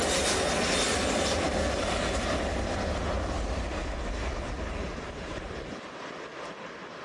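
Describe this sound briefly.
Jet airliner engines running at high power as the aircraft rolls down the runway.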